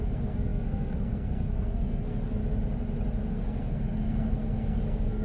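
Mercedes-Benz 1418 4x4 truck's diesel engine running steadily under way, a continuous low drone with a steady hum.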